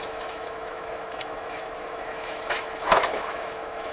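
Steady noise with a faint constant hum as a video inspection camera is worked down a chimney flue, with a short knock a little after three seconds, like the camera head bumping the flue wall.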